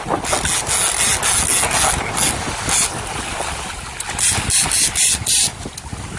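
Low wind rumble on the microphone, with short rasping rubs in irregular bunches; the loudest are four in quick succession about four and a half to five and a half seconds in.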